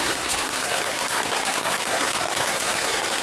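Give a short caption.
Rain pattering steadily, with many small sharp ticks, mixed with scattered clapping and faint crowd voices from the sideline.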